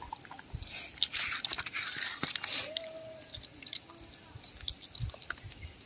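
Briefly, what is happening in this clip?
Wet squelching and smacking of hands working thick yogurt-and-spice tandoori marinade into chicken pieces, in irregular bursts with sharp clicks.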